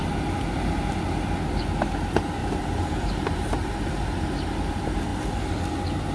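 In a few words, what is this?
plastic wrap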